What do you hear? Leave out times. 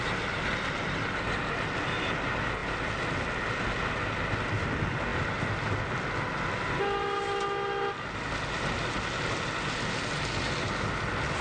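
Steady road noise of a moving car on a slushy road.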